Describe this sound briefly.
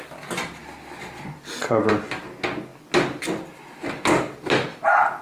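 A metal PC-case side panel being set on and slid into place, with a string of sharp knocks and scrapes of metal on metal.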